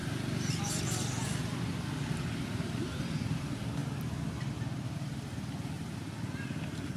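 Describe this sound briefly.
Steady low outdoor background rumble.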